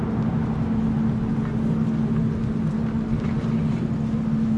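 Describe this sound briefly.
Steady engine drone with a constant low hum and an even rushing noise, as heard riding aboard a moving vehicle.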